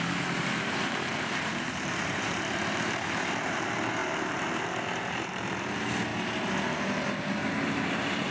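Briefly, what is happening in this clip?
Several Ford Crown Victoria race cars' V8 engines running hard together, their pitch rising and falling as they accelerate and pass.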